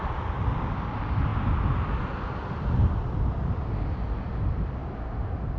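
A distant regional multiple-unit train approaching across open country, heard as a faint steady rolling rumble. Wind gusts buffet the microphone.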